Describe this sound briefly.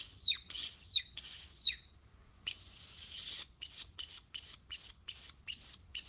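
A handmade pipe whistle used as a bird call, blown in a bird-like pattern.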